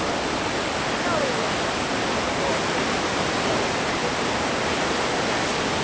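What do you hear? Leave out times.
Huka Falls whitewater rushing through a narrow rock gorge: a steady, even roar of fast, churning water.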